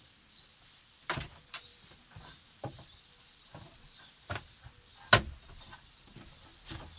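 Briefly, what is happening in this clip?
Scattered knocks, clicks and bumps, about a dozen of them and irregular.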